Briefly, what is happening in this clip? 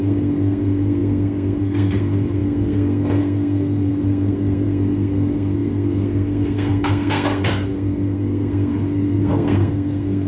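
Oil sizzling as sesame-coated binangkal dough balls deep-fry in a wok, over a steady low hum.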